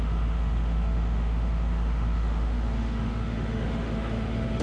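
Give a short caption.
Goodman air-conditioner condensing unit running: a steady electrical hum from the compressor and fan motor.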